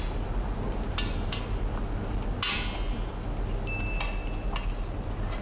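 Metal spoon clinking and scraping against a plate of rice: a handful of separate sharp clicks, one with a brief ringing tone, over a steady low rumble.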